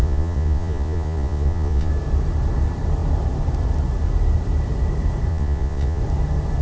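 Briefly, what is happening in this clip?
Steady low rumble from an Airbus A320 being de-iced by spray trucks, with a thin, steady high whine above it.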